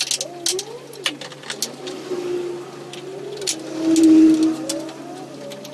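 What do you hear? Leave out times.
Scattered clicks and knocks of plastic and metal parts being handled while a van's radiator pack is refitted, over a low steady hum. Faint wavering tones sound in the background.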